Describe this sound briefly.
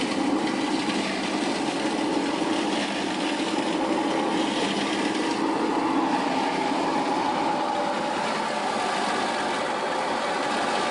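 Kreuzmayr KEP 650 fruit de-stoning/passing machine running steadily while processing blueberries: a continuous mechanical hum from its 4 kW electric drive, elevator conveyor and passing rotor, with no change in load.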